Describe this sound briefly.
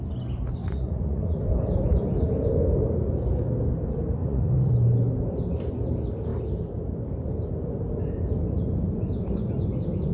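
Birds chirping in short, quick repeated series over steady outdoor background noise.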